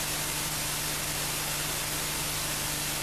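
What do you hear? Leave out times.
Steady hiss of recording static with a faint electrical hum underneath, unchanging throughout; no other sound stands out.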